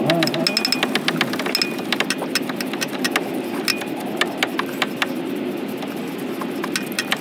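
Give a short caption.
Scattered light metallic clicks and rattles of a jubilee hose clip being worked along and tightened on a rubber coolant hose.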